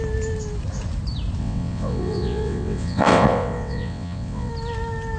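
Drawn-out animal calls, several of them, each about a second long and fairly level in pitch, with short high falling chirps repeating throughout. A single sharp knock about three seconds in is the loudest sound.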